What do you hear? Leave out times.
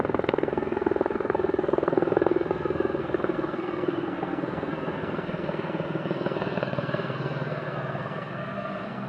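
Aérospatiale AS 350 B Ecureuil single-turbine helicopter flying past.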